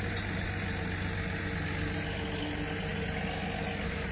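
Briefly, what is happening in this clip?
Crawler bulldozer's diesel engine running steadily, a deep continuous hum.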